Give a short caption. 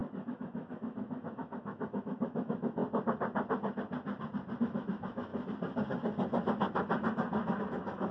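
Stanier Class 5 two-cylinder 4-6-0 steam locomotive working hard uphill, a fast, even beat of exhaust chuffs.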